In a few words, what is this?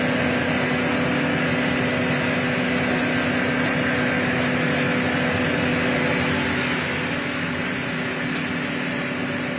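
excavator engine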